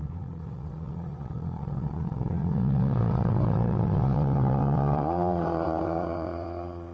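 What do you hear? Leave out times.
Single-cylinder two-stroke DA-100 petrol engine of a large-scale Spacewalker model airplane running at low throttle.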